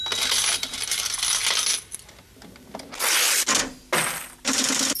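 Bursts of metallic clinking and jangling that come one after another, louder and quicker from about three seconds in, with brief ringing tones.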